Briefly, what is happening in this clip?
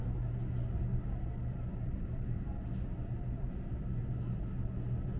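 Passenger train running: a steady low rumble with a constant hum.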